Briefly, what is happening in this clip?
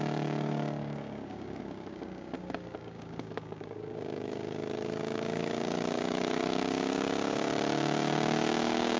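Triumph Bonneville Scrambler 900's 900cc parallel-twin running through a "VW pipes" aftermarket exhaust, pulling hard with revs climbing.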